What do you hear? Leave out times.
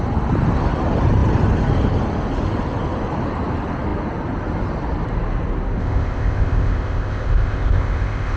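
Steady city street traffic, a low rumble of passing vehicles.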